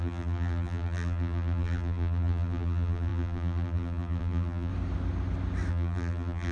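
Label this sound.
train engine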